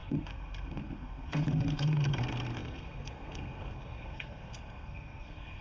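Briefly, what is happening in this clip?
Empty plastic jugs knocking and dropping onto a concrete driveway.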